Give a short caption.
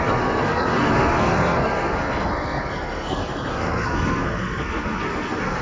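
Small sea waves breaking and washing up a sandy beach.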